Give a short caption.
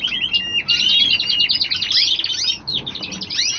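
A flock of canaries singing and chirping together with other small cage birds.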